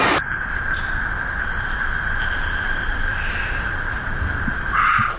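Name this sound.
room ambience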